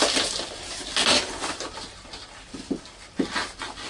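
Plastic packaging wrap crinkling and crackling as an axe blade slices it open, with one loud sharp rip about a second in and smaller crackles later.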